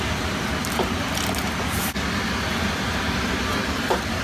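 A steady low rumble of background machinery, with a few light clicks of a utensil against a stainless steel mixing bowl as pasta is tossed with tomato sauce.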